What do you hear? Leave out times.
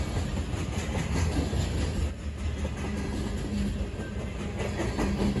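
Freight train cars, centerbeam lumber flatcars and boxcars, rolling past close by.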